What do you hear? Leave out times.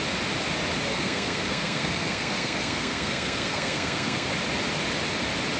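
Steady rushing of flowing water, an even noise with no breaks or changes.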